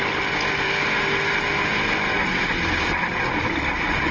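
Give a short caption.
Pro Stock dirt-track stock car's engine running on track, heard from a camera mounted on the car, its pitch rising and falling slowly in places.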